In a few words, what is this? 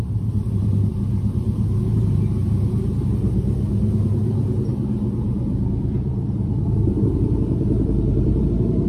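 car exhaust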